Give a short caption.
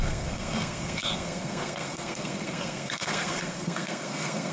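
Crunchy roasted-corn corn chips being chewed.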